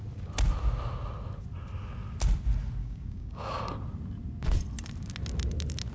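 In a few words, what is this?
thud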